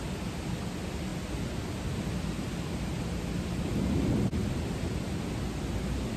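Steady rushing hiss of heavy rain, with a brief louder swell around three and a half seconds in and a single sharp click just after.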